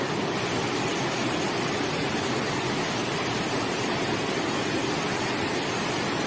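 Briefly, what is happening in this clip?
Water pouring steadily into a pool, a constant rushing like a small waterfall.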